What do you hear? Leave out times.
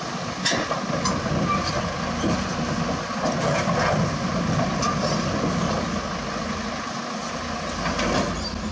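Steel tie-down chains clanking and rattling against a truck's steel deck as an excavator is chained down, with many irregular sharp metallic knocks.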